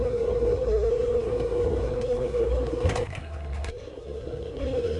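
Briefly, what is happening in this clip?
Arc welding on steel.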